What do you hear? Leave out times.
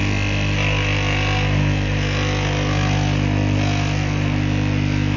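Electric straight-knife cloth-cutting machine running steadily, its upright reciprocating blade cutting through a stacked lay of fabric.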